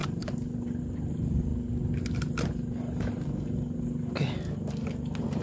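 A motor running steadily with a low, even hum, with a few faint clicks over it.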